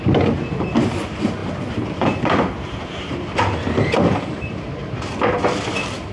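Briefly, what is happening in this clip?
Cardboard boxes and packing goods being handled on a packing table: irregular knocks, thumps and rustles, over a steady low rumble.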